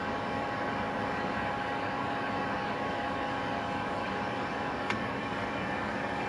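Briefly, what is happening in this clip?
Clausing Colchester engine lathe running steadily, its geared headstock giving a steady hum with a whine of several tones.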